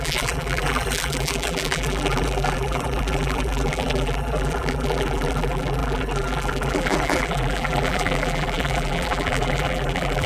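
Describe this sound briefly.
Food frying in a pan with a steady sizzle over a low hum. Utensils click and knock against the cookware now and then.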